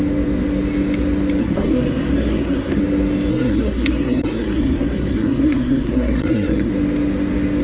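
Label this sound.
hum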